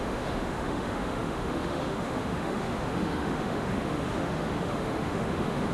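Steady outdoor wind noise, even and unchanging, with a few faint, short high chirps scattered through it.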